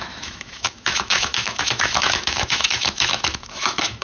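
A tarot deck being shuffled by hand: a rapid run of card clicks and flicks that starts about a second in.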